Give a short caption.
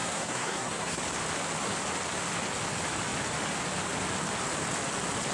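Heavy rain pouring steadily on a wet road, an unbroken even hiss.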